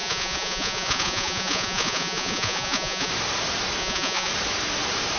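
Steady hiss of analogue television static: the white noise of an untuned CRT set.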